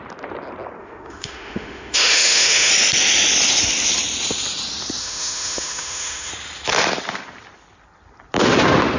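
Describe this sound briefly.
Pyrofactory Color Thunder King firecrackers going off.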